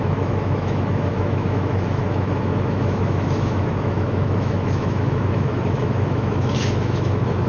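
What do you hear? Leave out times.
Steady low hum and hiss of outdoor background noise, like distant traffic, with a few faint brief swishes.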